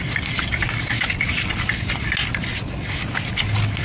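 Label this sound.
slime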